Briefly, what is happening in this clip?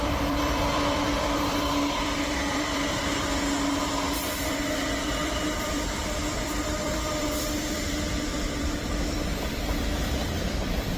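Freight cars of a passing freight train rolling by at close range.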